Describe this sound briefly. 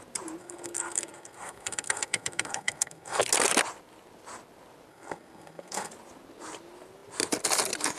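Sped-up handling noises: paper instruction sheets rustling and small plastic mount parts clicking.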